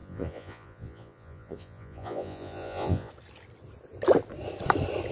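Small waves lapping and sloshing against the side of a small fishing boat, with a few sharp knocks.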